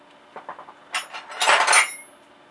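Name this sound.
hand tools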